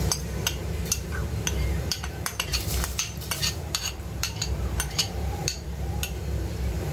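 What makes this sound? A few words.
ladle stirring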